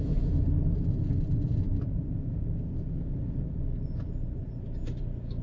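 Van engine and road noise heard from inside the cab while driving: a steady low rumble that slowly gets quieter, with a few faint clicks near the end.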